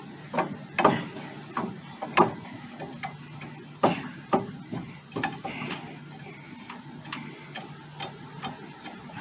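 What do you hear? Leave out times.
Irregular metal clicks and clinks of a steel bolt and bracket parts being fitted by hand into a tow-bar mounting bracket.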